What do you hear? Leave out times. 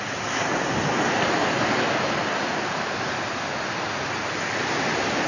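Ocean surf.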